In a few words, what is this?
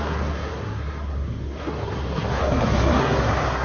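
ocean waves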